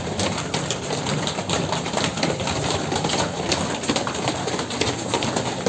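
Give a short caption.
Many sneakers slapping and scuffing quickly and irregularly on a concrete floor as a group runs a footwork drill.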